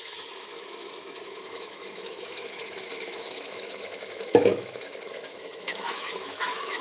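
Mutton and masala sizzling in hot oil in a metal pot, with a wet onion-tomato-ginger-garlic paste just added on top. A loud knock about four seconds in, then a spatula scraping in repeated strokes as it is stirred in.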